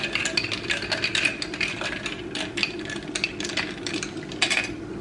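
A small metal teaspoon stirring an iced drink in a glass mug, clinking quickly and irregularly against the glass and the ice cubes.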